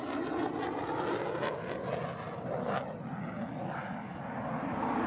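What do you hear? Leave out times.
Saab JAS 39 Gripen fighter's Volvo RM12 afterburning turbofan in a display pass.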